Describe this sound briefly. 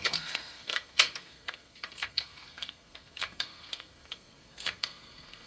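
A desk telephone being dialled.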